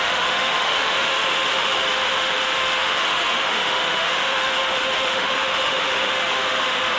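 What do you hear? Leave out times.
Automatic pocket tissue machine running steadily: a dense, loud mechanical noise with a steady whine held throughout.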